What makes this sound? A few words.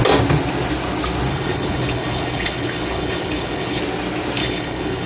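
water tap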